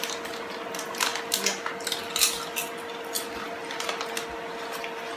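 Potato chips being crunched and a foil snack bag crinkling as a hand reaches in: an irregular scatter of short crackles. A steady faint hum runs underneath.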